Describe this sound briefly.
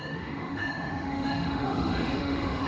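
Amtrak train behind a Siemens ACS-64 electric locomotive passing close along the platform.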